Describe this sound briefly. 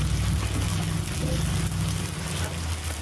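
Meat sizzling and frying on a hot tabletop grill pan, a steady crackling hiss with a low hum underneath.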